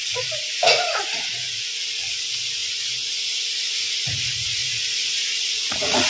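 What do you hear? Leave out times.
Spice masala frying in a pan, a steady sizzle.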